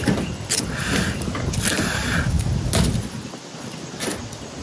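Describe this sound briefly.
Soft, scattered clicks and light taps as slices of winter melon are turned on a wire grill rack and set down on a bamboo tray, over a low, steady background.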